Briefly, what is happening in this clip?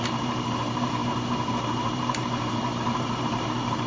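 Ammco brake lathe running under power feed during a rotor cut: a steady motor and gearbox hum.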